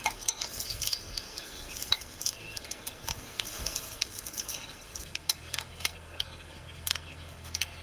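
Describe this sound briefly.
Metal spoons clinking and scraping against glass bowls as food is stirred and mashed in them: many short, irregular clinks.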